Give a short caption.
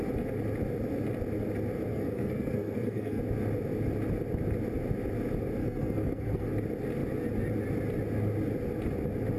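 Motorboat running steadily at speed: a constant low engine drone mixed with the rush of water and wind.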